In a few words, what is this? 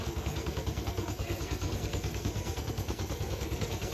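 vehicle engine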